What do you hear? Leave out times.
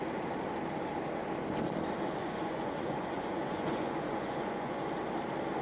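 Small boat's engine running with a steady hum, mixed with water and wind noise.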